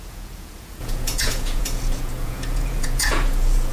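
Pegwood stick being shaved to a point with a blade: two sharp scraping strokes about two seconds apart, with small clicks between. A low steady hum comes in about a second in.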